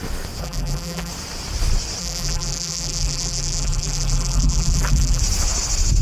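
Insects chirring steadily in a continuous high-pitched, finely pulsing drone. Low muffled thumps and rumble come in over it about halfway through and again near the end.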